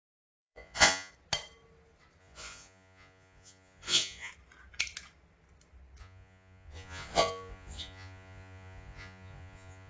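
An egg tapped sharply twice against the rim of a glass mixing bowl and cracked open, the glass ringing briefly, with lighter clicks of eggshell after. Near the end a softer clink against the glass and milk being poured into the bowl.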